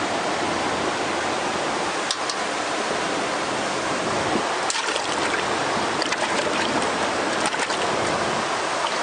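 Steady rush of flowing river water, with a few short sharp clicks over it.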